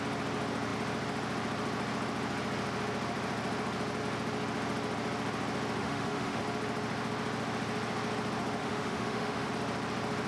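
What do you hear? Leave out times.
16 hp Briggs & Stratton engine running steadily and loud at high speed just after starting, held up by its governor because no throttle cable is connected. Its exhaust goes through a home-built muffler that does little to quiet it.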